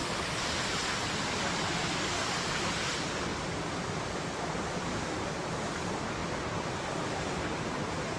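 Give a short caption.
Waterfall rushing.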